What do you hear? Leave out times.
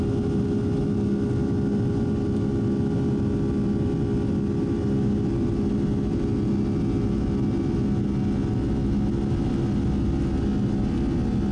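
Boeing 757-200's Pratt & Whitney turbofan engines running at full takeoff thrust during the takeoff roll, heard from the cabin over the wing: a loud, steady engine sound with several steady fan tones.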